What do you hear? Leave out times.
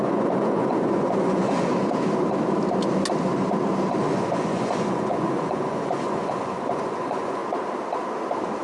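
Steady road and engine noise of a moving vehicle, with a faint hum.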